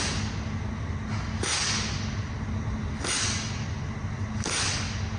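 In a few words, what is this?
breathing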